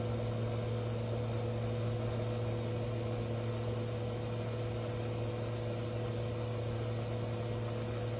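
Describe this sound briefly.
Vacuum cleaner running steadily, a low motor hum under a high whine.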